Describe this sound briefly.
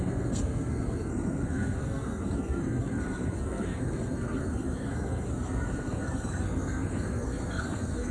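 Steady low rumbling outdoor background noise.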